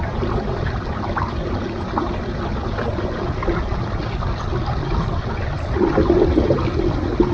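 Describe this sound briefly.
Water trickling and splashing along the hulls of a small sailing trimaran under way.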